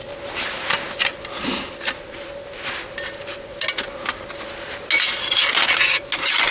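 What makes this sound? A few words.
camp stove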